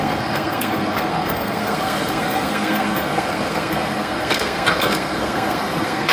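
Steady whir of a Multipro MMAG 600 G-TY inverter welding machine running idle, its cooling fan on. A few metallic clicks come about four seconds in, then two sharp, louder clicks near the end, as cable plugs are handled at the machine's output sockets.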